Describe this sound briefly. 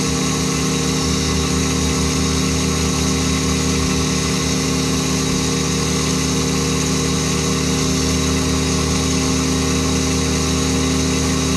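CNC-converted mini mill running a contour cut in quarter-inch steel plate under flood coolant: a steady machine hum with several held tones.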